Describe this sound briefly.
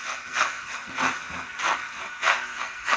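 Märklin HO-scale model steam locomotive's sound decoder playing steam-engine chuffing.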